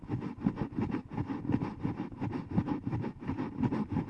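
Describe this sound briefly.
Wind and movement noise on a YI 4K+ action camera's built-in microphone as the runner carrying it jogs: a steady, irregular rumbling buffeting with no pauses.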